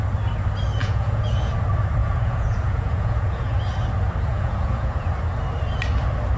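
Two sharp knocks about five seconds apart, over a steady low outdoor rumble with faint bird chirps.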